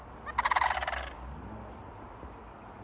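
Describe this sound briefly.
Sandhill cranes calling.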